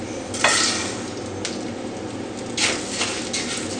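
Oil sizzling faintly in a nonstick frying pan, heated with garlic for toasting rice, with two brief rustles about half a second and near three seconds in as a wooden spoon stirs.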